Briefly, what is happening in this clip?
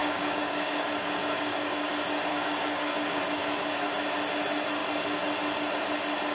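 Vacuum motor running steadily: an even whoosh over a constant hum.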